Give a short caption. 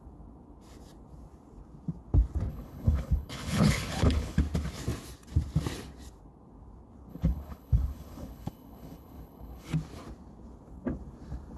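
Wooden bed boards and cushions being handled and shifted around inside a van during a bed conversion: irregular knocks, thumps and rustling.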